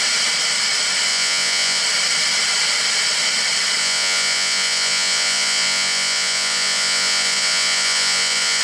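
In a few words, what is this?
television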